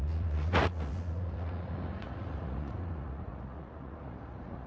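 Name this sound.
vehicle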